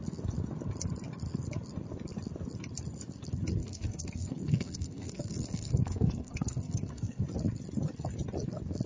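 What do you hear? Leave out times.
Riding noise of a bike on a rough off-road track: an uneven low rumble that swells and fades, with rattling.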